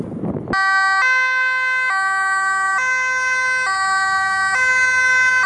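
Two-tone ambulance siren on a Maxilance evacuation bus, starting abruptly under a second in and alternating steadily between a low and a high tone about once a second.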